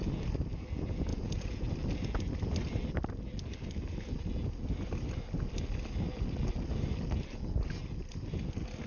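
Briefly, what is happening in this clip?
Enduro mountain bike descending fast on a dirt trail: wind rushing over the microphone with steady tyre rumble, and many sharp rattling clicks from the bike as it runs over bumps.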